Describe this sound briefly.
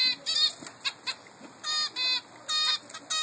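A three-week-old zebra finch fledgling begging for food from its parent.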